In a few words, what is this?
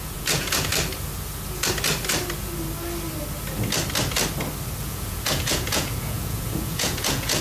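train wheels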